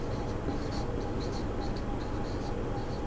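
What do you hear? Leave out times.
Marker pen writing on a whiteboard: a run of short, quick strokes as letters are written.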